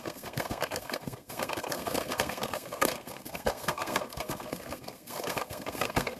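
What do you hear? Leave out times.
Folding canvas wagon being pulled along, its wheels rolling and the frame and load rattling: a continuous rough rumble full of small knocks, heard from inside the wagon.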